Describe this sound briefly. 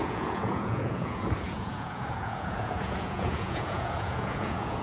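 Interstate highway traffic going by at speed.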